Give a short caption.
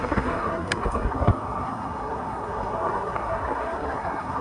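Wind buffeting the microphone and tyre rumble from an ebike riding on pavement, with a faint steady whine underneath.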